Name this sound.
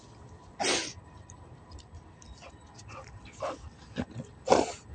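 dog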